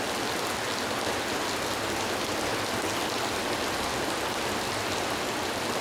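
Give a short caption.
Stream water flowing over rocks.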